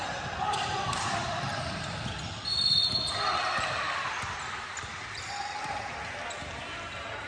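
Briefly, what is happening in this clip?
Basketball game on a hardwood gym court: the ball bouncing, with indistinct shouts and voices of players and spectators echoing in the large hall.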